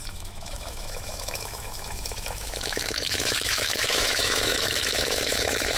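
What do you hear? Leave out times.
Water pouring and splashing in two long stretches, with quieter handling sounds before them.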